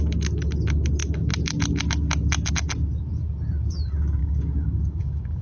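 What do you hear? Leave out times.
Fox squirrel gnawing the hard shell of a Brazil nut with its teeth.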